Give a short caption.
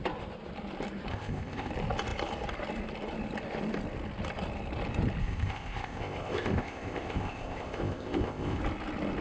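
Mountain bike riding down a dirt singletrack: a steady rumble and crunch of knobby tyres on dry dirt and loose stones, with frequent knocks and rattles from the bike over bumps.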